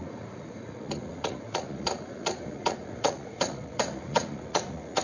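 A roofer's hammer driving a nail into a wooden rafter: a rapid, even run of about a dozen strikes, roughly three a second, starting about half a second in.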